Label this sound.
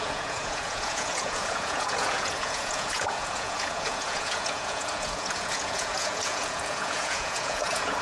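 running water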